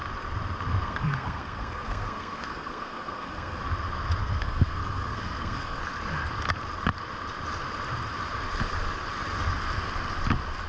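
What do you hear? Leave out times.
Whitewater creek rapids at about 1,600 cfs rushing steadily around a kayak, with paddle splashes and water ticking on the camera.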